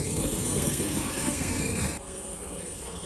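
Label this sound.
RC truck motor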